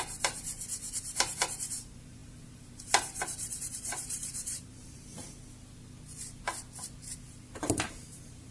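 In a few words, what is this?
tool scraping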